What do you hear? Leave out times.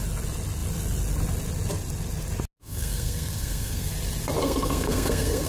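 Milk curds sizzling in ghee in a metal pot over low heat as they dry out, most of their water already boiled off. A steel spoon stirs and scrapes through them, clicking sharply against the pot a few times.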